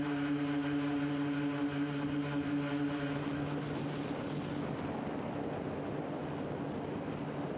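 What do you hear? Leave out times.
Multirotor tricopter's brushless motors and propellers running in flight, a steady, constant-pitch whirring buzz.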